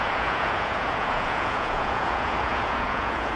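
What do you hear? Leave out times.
Jet engines of an Airbus A350, its Rolls-Royce Trent XWB turbofans, at takeoff power: a steady roar as the airliner takes off and climbs out.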